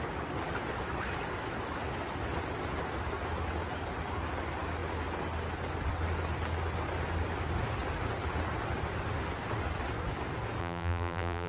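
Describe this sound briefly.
Heavy rain falling steadily, an even hiss throughout.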